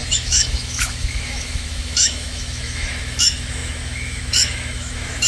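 A bird giving a short, sharp call, repeated about once a second, over a steady low rumble.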